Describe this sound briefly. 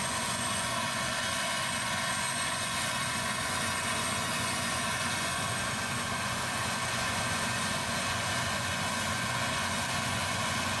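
Claas Lexion 770 TT tracked combine harvester running steadily while threshing rapeseed: a constant low engine drone with a high, steady whine over it.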